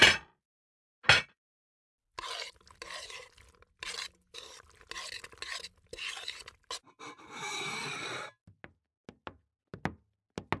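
Plates and utensils handled as food is dished up: a run of short scraping strokes, a steadier stretch of the same about seven and a half seconds in, then several light ticks near the end.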